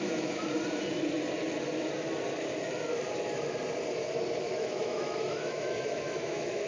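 Steady roar of a gas burner under a large iron kadai of simmering chicken curry.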